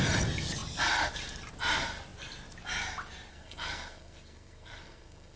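A loud hit dies away, then four short breathy gasps come about a second apart, each fainter than the last. They are faint overall.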